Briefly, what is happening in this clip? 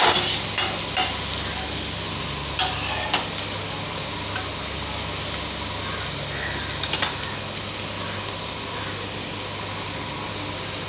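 A flat metal spatula scrapes and stirs diced potatoes and onions frying with ground spices in oil in a steel pot, over a steady sizzle.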